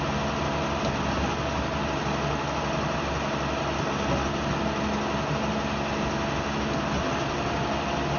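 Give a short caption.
Truck-mounted concrete mixer pump running steadily with an even engine hum, with two brief sharp ticks well apart.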